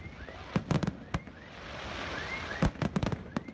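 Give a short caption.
Fireworks display: volleys of sharp, loud bangs from aerial shells bursting in quick clusters. Between the volleys come two long swells of hiss.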